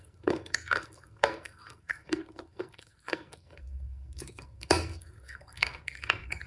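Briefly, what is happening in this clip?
A person chewing and crunching a crisp brown snack close to the microphone, with many irregular crackling bites and chews.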